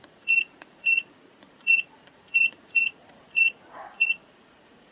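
GVDA GD166B clamp meter's beeper sounding each time its function button is pressed: seven short, high beeps over about four seconds at slightly uneven spacing, with faint button clicks between them.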